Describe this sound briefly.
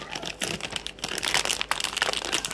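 A plastic food packet crinkling and rustling as it is handled, a continuous run of small crackles.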